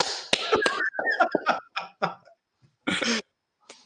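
A man laughing and clapping his hands, a few sharp claps in the first second, with laughter going on in bursts after them.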